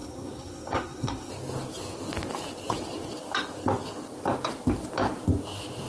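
Wooden rolling pin rolling out dough on a board, with a string of short, irregular clacks and knocks as the pin rolls and touches down, the loudest a little past the middle.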